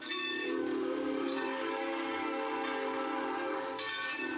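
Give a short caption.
Steam locomotive 3025 getting under way.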